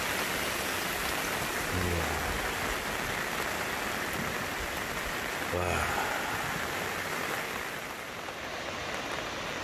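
Steady rushing noise of heavy rain and rain-swollen water: a stream running high, near to flooding the bridge.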